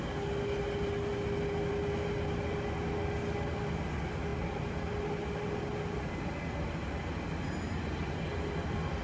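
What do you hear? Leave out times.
Running noise inside a Nagoya Municipal Subway 6000 series car, set 6120H with original Toshiba GTO-VVVF equipment: a steady rumble of wheels and running gear through the tunnel.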